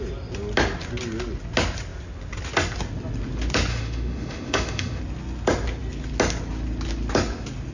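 Machete blade chopping into jackfruit tree wood in a steady rhythm of sharp strikes, about one a second.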